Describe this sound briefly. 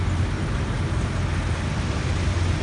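Plasser & Theurer PM1000-URM track ballast renewal machine working: a steady, heavy low engine drone under a constant mechanical rumble from its conveyors and excavating gear.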